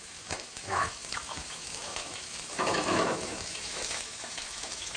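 White onions sizzling in hot oil in a pan, with a spatula stirring and scraping against the pan in short clicks.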